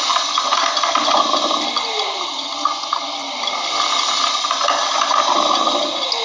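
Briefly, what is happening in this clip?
Coffee machine running.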